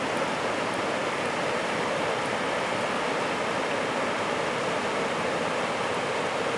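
Steady rush of a mountain stream, an even noise at a constant level with no breaks.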